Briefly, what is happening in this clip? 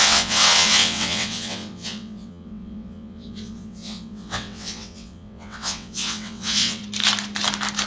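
Cellophane and foil wrapper of a cone-shaped chocolate crinkling and tearing as it is peeled off by hand.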